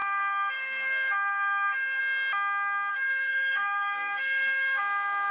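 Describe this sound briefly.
Police van's two-tone siren switching steadily between a high and a low note.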